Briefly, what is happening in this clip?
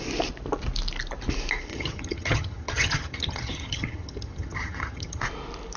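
Close-miked chewing of a mouthful of lasagna.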